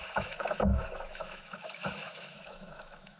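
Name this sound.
fish splashing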